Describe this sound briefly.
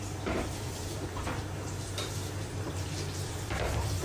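Kitchenware clattering: scattered clinks and knocks of dishes, cutlery and a metal cooking pot being handled, a few coming in quick clusters, over a steady low hum.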